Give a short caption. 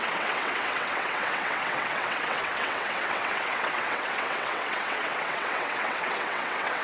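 Concert audience applauding steadily.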